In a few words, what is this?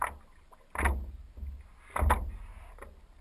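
paddle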